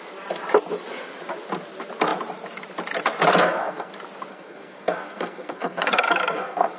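Metal clicks, knocks and rattles from LED display cabinet frames and their fast-lock latch hardware as two cabinets are pushed together and lined up. The knocks are irregular, with short rattling passages about three seconds in and again near the end.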